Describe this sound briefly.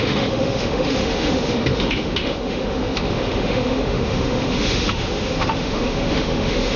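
Egg fried rice being stir-fried in a wok: a metal wok ladle and spatula scrape and clack against the pan in quick, irregular strokes while the rice sizzles.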